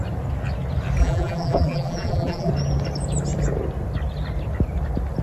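Ducks quacking faintly, with high chirps of small birds between about a half and three and a half seconds in, over a steady low rumble; a short sharp thump about a second in is the loudest sound.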